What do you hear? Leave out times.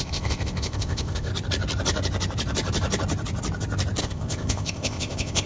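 A block of hard cheese being grated by hand over a pizza.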